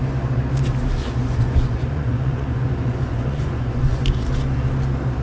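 A steady low hum, with a few light clicks and taps of rigid plastic card holders being handled and shuffled.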